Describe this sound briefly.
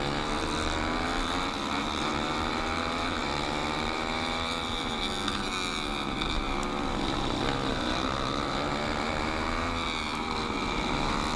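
Four-stroke racing kart engine heard from on board at full race pace. It revs up repeatedly and drops back as the kart brakes and accelerates through the corners.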